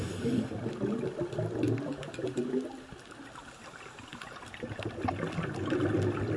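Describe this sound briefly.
Scuba diver's exhaled breath bubbling out of the regulator underwater.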